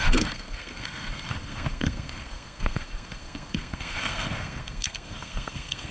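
Scattered knocks and clicks of handling on a plastic kayak as the camera is moved about, the loudest a thump just after the start and a sharp click about five seconds in.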